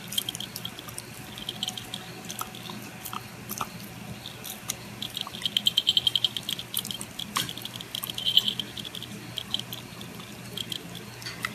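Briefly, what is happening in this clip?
Bichon Frise gnawing on a bully stick: faint, irregular wet chewing and clicking of teeth, coming in spells.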